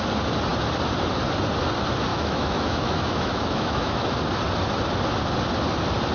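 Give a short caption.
Steady rush of a waterfall, with water tumbling over rocks in the stream below, even and unbroken throughout.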